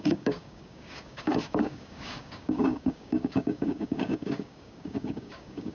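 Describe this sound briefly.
Irregular scratching, tapping and rustling of a clear plastic tub being handled against a glass terrarium and its bedding as a hognose snake is let out.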